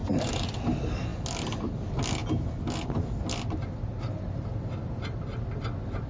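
Socket ratchet loosening steel U-bolt nuts on a motorhome's front axle: a few rasping ratchet strokes, then fainter, evenly spaced ticks, about three or four a second, near the end.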